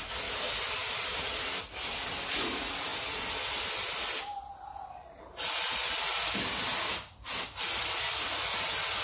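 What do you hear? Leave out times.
Aerosol can of insecticide spraying in long hissing bursts.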